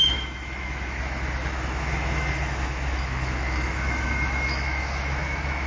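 A brief, loud, high-pitched squeal at the very start that slides up and holds for about half a second, then a steady rumble of road traffic and idling engines.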